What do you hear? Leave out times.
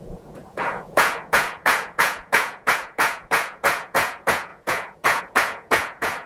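Hammer blows on a wooden block held against the edge of a clamped roofing-steel sheet, knocking the edge over to fold a drip edge. Two light knocks.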